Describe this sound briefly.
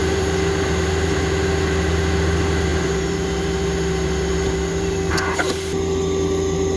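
CNC lathe running: a steady whine from the spinning spindle over an even hiss.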